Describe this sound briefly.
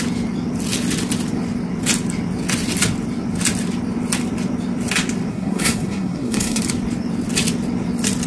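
Knife chopping banana flower florets on a wooden cutting board.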